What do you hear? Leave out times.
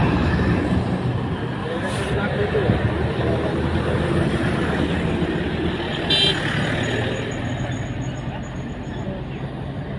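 Crowd voices and road traffic at a roadside.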